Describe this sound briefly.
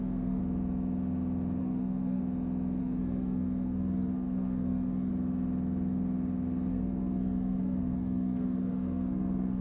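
Fishing boat's engine running steadily, a loud, even drone at a constant pitch.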